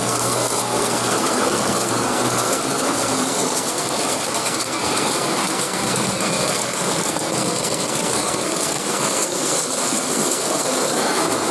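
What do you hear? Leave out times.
Postwar Lionel O-gauge model trains running on three-rail track: a steady whir of electric motors and clatter of wheels on the rails.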